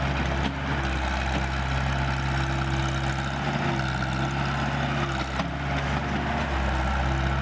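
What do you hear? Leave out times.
Crawler excavator's diesel engine running steadily as it digs and swings sand, with a higher tone that comes and goes over the engine as the arm works.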